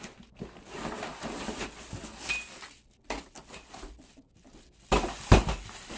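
Cardboard box and packaging rustling and scraping as an 18-inch ring light is pulled out of its box, with a loud knock a little over four and a half seconds in.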